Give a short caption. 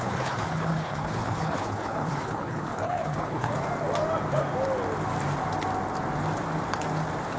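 Nissan Xterra engines working at low speed as the trucks crawl up a rocky, muddy off-road trail, the engine note stepping up and down with the throttle.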